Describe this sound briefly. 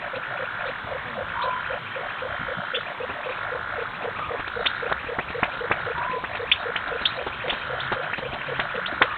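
A night chorus of frogs: a fast, even run of pulses.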